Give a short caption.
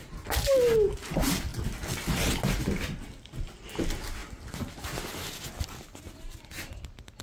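A dog tugging at a toy: rustling, scuffing and handling noises as the toy is pulled.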